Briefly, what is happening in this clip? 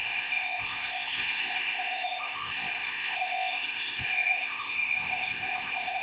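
Massey Ferguson 375 tractor's Perkins diesel engine running steadily.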